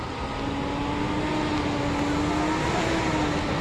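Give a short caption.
Tata truck's diesel engine idling: a steady hum with a faint, slightly wavering tone over it.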